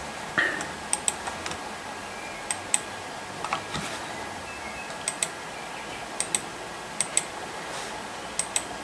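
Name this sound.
computer mouse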